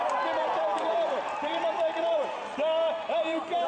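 A man's excited race commentary over a public-address loudspeaker, with crowd noise underneath.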